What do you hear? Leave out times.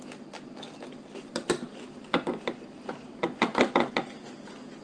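Eating a bowl of ring cereal: a metal spoon clicks and scrapes against the ceramic bowl in several quick clusters.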